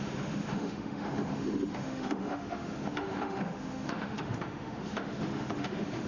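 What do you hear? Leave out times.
Doosan crawler excavator's diesel engine running steadily under load while the bucket scrapes and levels soil, with scattered knocks and clicks of the bucket teeth against earth and stones.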